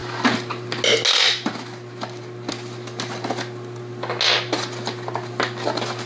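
Scissors and hands working at a cardboard box insert: scattered light clicks and taps, with brief louder scrapes of cardboard about a second in and again about four and a half seconds in.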